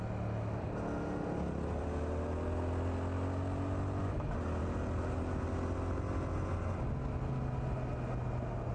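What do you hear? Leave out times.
Yamaha XSR700's 689 cc parallel-twin engine and exhaust under way, its note rising and falling in pitch several times with the throttle, picked up from a mic in the rider's back pocket.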